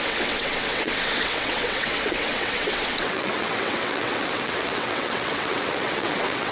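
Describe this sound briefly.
Steady rushing of a flowing creek.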